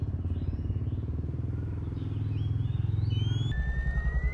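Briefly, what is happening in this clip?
Oriental magpie-robins calling at a decoy trap cage. Short whistled notes come first.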